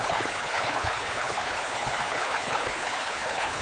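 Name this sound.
creek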